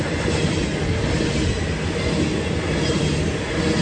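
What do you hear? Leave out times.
Steel gondola cars of a unit coal train rolling past at track side.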